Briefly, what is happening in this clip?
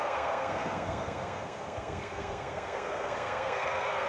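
Container flat wagons of an intermodal freight train rolling past at speed.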